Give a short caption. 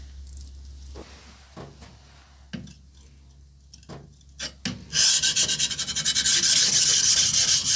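Rubbing across the wet surface of a whetstone.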